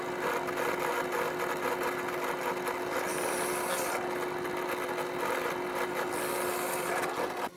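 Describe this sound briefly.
Table-mounted router running steadily while cutting speaker-grille slots in a walnut board, a steady motor hum with cutting noise.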